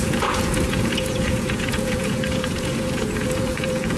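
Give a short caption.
Flock of Eurasian tree sparrows pecking seeds off a feeding tray: many faint, quick ticks.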